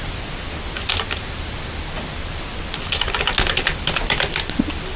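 Computer keyboard being typed on, faintly: an isolated keystroke or two, then a quick run of keystrokes between about two and a half and four and a half seconds in.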